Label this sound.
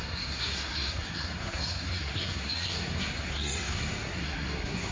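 squirrel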